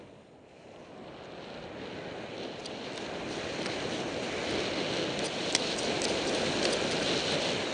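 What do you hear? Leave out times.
Wind rushing over a helmet camera's microphone mixed with skis hissing and scraping on the snow during a fast downhill run.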